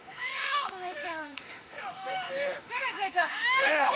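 Players and sideline spectators shouting during a soccer match, the calls growing louder toward the end.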